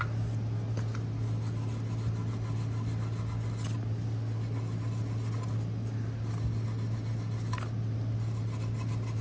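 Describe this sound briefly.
Old black gasket sealant being scraped off the flange of a steel oil pan: a steady rasping, broken by a few sharp clicks of the tool against the metal. A steady low hum runs underneath.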